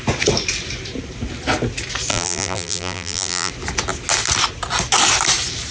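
Trading cards being handled and laid down onto a pile on a tabletop: faint scattered taps and rustles, with a louder patch of rustling from about four to five and a half seconds in.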